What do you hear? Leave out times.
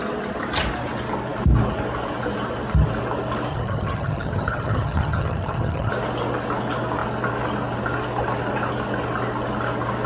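Small tabletop rock-cascade fountain: water trickling and splashing down its tiers into the basin.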